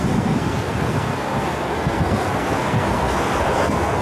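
Strong gale-force wind blowing across the microphone: a loud, steady rush of noise with no let-up.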